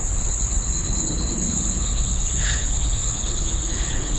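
Crickets and other insects trilling without a break at a high pitch, over a low steady rumble, with a short chirp about two and a half seconds in and a fainter one near the end.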